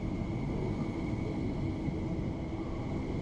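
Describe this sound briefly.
MTR West Rail Line SP1900 (IKK) electric multiple unit pulling into an underground platform: a steady rumble of wheels on rail and running gear as the cars roll past.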